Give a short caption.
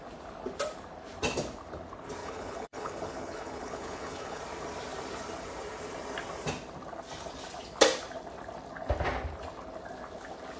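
Risotto simmering in a pot on the hob, a steady bubbling hiss. A few sharp knocks break in.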